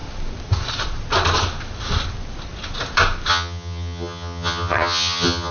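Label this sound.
handling noise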